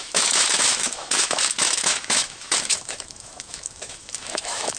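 Aluminium foil and a plastic zip-top bag crinkling as fingerling potatoes and Brussels sprouts are handled, dense for about three seconds, then quieter. Near the end come a few light clicks as a knife cuts into a bell pepper on a plastic cutting board.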